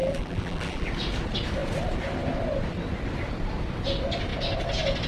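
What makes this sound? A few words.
dove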